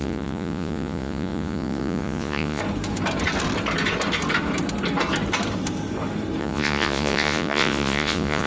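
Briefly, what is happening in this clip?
Excavator diesel engine running steadily under working load, heard from inside the cab, while the bucket digs and dumps wet soil. Frequent short clicks and knocks run through the engine sound.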